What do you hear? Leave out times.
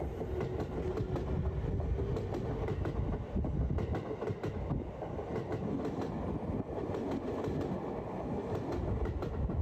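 Train wheels rolling past close by, clattering over rail joints in a loud, steady clickety-clack of repeated clicks over a rumbling roar.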